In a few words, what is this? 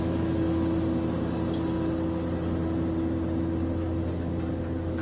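engine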